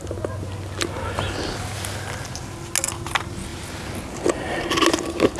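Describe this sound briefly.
Portable antenna kit being handled and unpacked from its bottle: scattered clicks, clinks and rattles of small hard parts.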